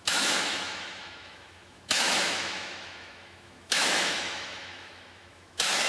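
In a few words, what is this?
hammer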